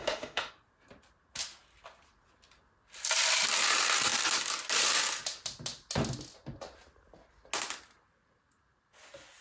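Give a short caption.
The clear plastic dust container of a Bosch BGS21X320 bagless vacuum cleaner is handled and taken apart, giving scattered plastic clicks and knocks.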